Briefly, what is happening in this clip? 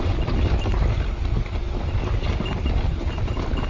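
Mountain bike ridden downhill over a rough dirt trail: continuous rattling and clattering of the bike with tyre noise, over a low rumble of wind on the helmet microphone.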